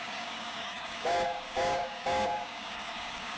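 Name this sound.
steam whistle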